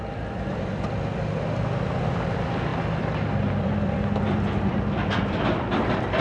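GMC Sierra 2500HD pickup truck pulling away slowly while towing a loaded gooseneck trailer, its engine hum swelling about a second in, with rattling near the end.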